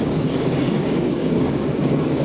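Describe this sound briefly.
Running noise heard inside a JR West 115 series electric train's motor car while it travels along at steady speed: a steady drone of traction motors, gearing and wheels on the rail.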